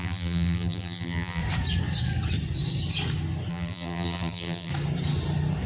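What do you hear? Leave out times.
Dry bean vines and leaves rustling and scraping as they are pulled and cut down from a bamboo trellis.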